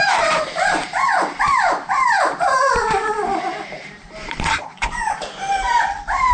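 Seven-week-old toy poodle puppy whining, a run of short cries that each rise then fall in pitch, about two a second, then a few more near the end. A sharp knock about four and a half seconds in.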